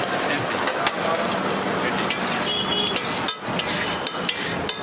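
Egg omelette sizzling on a flat griddle while a metal spatula chops and scrapes through it, with sharp clinks of the blade striking the griddle, once about a second in and several in quick succession near the end.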